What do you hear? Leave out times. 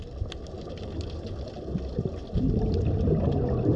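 Underwater sound picked up through the camera's housing: a steady low rumble with scattered small clicks.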